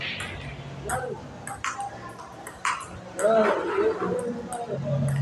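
Table tennis ball clicking off the paddles and the table in a training drill, a sharp tick about once a second, with voices in the background.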